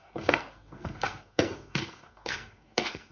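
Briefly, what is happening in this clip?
Potato samosa filling being stirred and mashed with a utensil in a cooking vessel.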